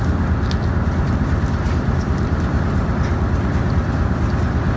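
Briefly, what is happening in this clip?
Steady low drone of the mv Fanaraaken ferry's engines under way, with an even rushing noise over it.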